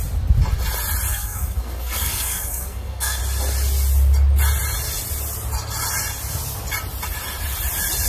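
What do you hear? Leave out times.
A rake and a stiff broom scraping and dragging through loose gravel in repeated strokes as it is spread and levelled.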